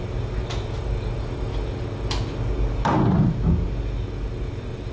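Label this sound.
knock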